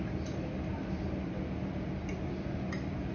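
Metal forks clinking faintly against a ceramic plate a few times as they cut into a piece of braised beef, over a steady low room hum.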